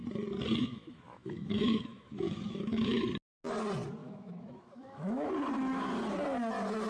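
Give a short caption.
Loud roaring calls of a large animal.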